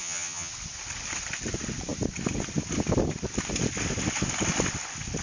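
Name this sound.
dog splashing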